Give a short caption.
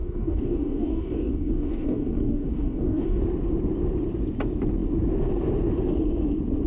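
Steady low rumble aboard an open panga fishing boat at sea, with a few faint clicks.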